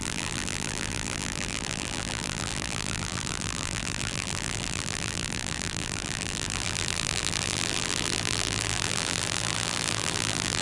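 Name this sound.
car engine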